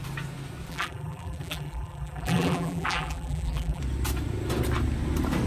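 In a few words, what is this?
footsteps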